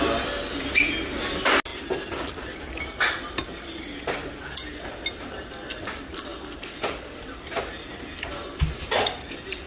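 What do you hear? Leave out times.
Metal spoon clinking and scraping in a rice bowl while eating, with scattered light clicks.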